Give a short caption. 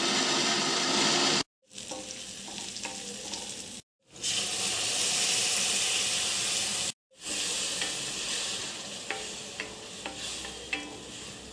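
Onion-tomato masala frying in oil in a kadai.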